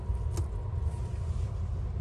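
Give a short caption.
Sunrise Seto sleeper train, a 285-series electric multiple unit, running at speed, heard from inside the carriage: a steady low rumble with a faint steady whine.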